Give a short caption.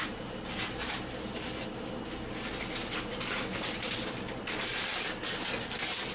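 Aluminium foil being pulled out and crinkled by hand.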